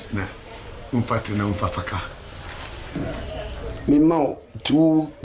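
Crickets chirping steadily in a high, even trill, with short snatches of a man's voice about a second in and again, louder, near the end.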